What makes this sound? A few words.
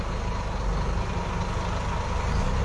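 bus engine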